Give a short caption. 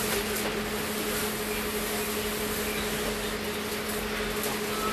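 Steady mechanical hum in a small room, holding two fixed tones, with a few faint clicks and rustles from the plastic-wrapped TV panel being handled.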